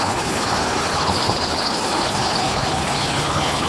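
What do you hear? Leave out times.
Outdoor ambience of insects trilling steadily, with a few bird chirps now and then and a few faint clicks.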